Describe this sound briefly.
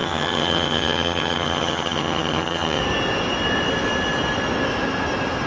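A train's wheels squealing as it pulls slowly into the station: a long, wavering high squeal with several overtones over a low running rumble.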